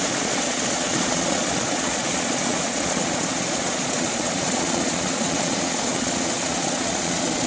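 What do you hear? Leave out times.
Small mountain-creek cascade rushing and splashing over boulders into a pool: a steady rush of falling water.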